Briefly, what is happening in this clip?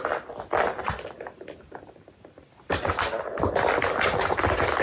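Kittens' paws scrabbling and scratching on a cardboard cat scratcher in a round wooden frame.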